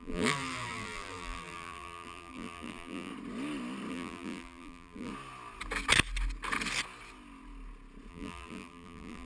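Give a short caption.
Dirt bike engine revving up and falling back over and over as the rider works the throttle and gears on rough single-track. Several loud knocks and rattles break in as the bike bangs over bumps.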